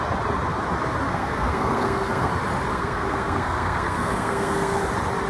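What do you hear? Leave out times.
Double-deck electric passenger train running in alongside the platform and slowing to a stop, with a steady rumble of wheels and running gear.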